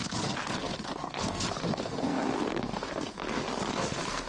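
Snowboards scraping and crunching over packed snow, a continuous crackling hiss.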